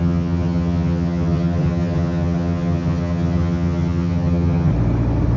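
Piper Super Cub's piston engine and propeller running steadily in level flight, heard from inside the cockpit as an even, unchanging drone.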